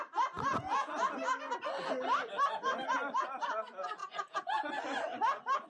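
Several people laughing together after a punchline: overlapping snickers and chuckles that go on throughout, with a brief low thump about half a second in.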